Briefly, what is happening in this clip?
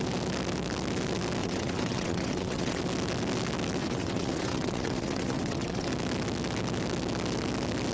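Vintage open-cockpit biplane's engine and propeller running steadily in flight, a loud continuous drone with wind rushing over the microphone.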